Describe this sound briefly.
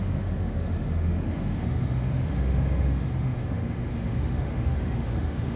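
Interior of a Scania K230UB city bus on the move: the rear-mounted diesel engine running under load, its pitch rising and falling as the bus speeds up and slows, with a steady faint high whine over it.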